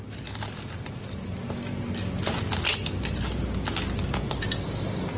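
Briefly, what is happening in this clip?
Loose scrap steel bolts and nails clinking and clattering as they are raked and scooped into a metal pan, with several sharper metallic clanks among them. A low steady rumble runs underneath.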